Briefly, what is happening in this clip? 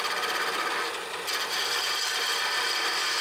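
A turning tool cutting a small spinning wooden ball on a lathe, shaping the round end of a caddy spoon.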